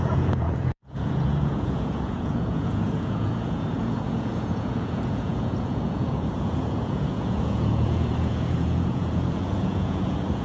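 Steady rumble of road traffic passing at a distance, with a moment's complete dropout about a second in.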